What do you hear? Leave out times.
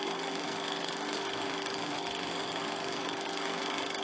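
16mm film projector running: a steady mechanical clatter of the film transport with a constant hum.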